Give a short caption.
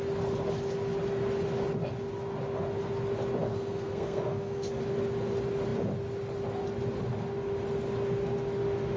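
N700 series Shinkansen running noise heard from inside the passenger car: a steady rumble and hum under a continuous motor whine.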